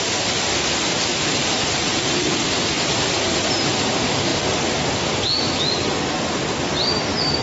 Hill Side, Lancaster, UK - Lancaster Priory Churchyard
An early morning meditation in the grounds of Lancaster Priory. Recorded with the coincident pair of built-in microphones on a Tascam DR-40 (with windshield on and 75Hz low cut).